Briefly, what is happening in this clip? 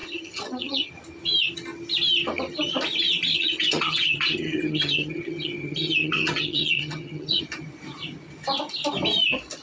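Young chickens settling on their roost perch: a steady stream of short, high peeping chirps with soft clucks, and now and then a brief flutter of wings as a bird shifts along the pole.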